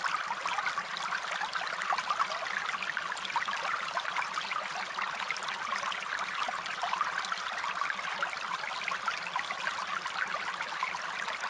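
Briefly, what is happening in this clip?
Steady running water, trickling without change or pause.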